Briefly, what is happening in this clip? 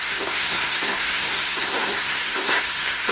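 Chopped onion and green chillies sizzling in hot tempering oil in a pan, stirred with a spatula that scrapes and knocks against the pan every so often.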